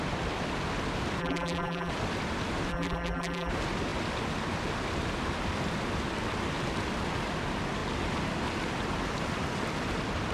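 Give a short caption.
Mountain stream rushing over boulders in small rapids and cascades: a steady, even roar of white water.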